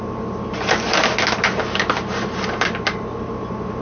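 Plastic shredded-cheese bag crinkling and crackling as mozzarella is shaken out and sprinkled by hand, a quick run of crackles starting about a second in and lasting about two seconds.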